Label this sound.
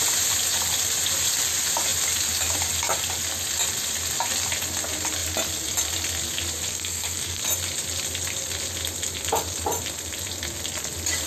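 frying food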